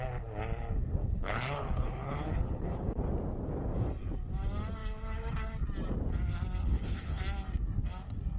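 Rally car engine at full throttle on a gravel stage, revving up and dropping back at each gear change as it goes past and pulls away. There is a rush of noise about a second in.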